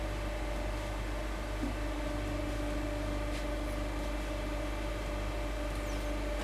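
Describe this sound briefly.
Hydraulic press running with a steady hum from its pump while the ram crushes a padlock, with a few sharp cracks as the lock gives way.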